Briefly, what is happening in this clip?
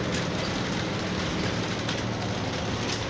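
Steady drone of a bus engine with road and wind noise, heard from inside the coach as it travels at speed.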